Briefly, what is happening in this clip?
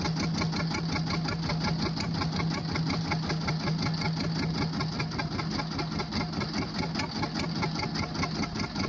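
A fishing boat's inboard engine running steadily at low speed, a fast, even chugging with a constant low hum.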